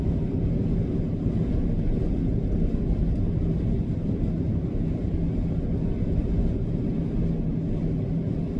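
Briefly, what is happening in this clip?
Steady drone of a semi-truck's diesel engine and road noise heard inside the moving cab, with a constant low hum.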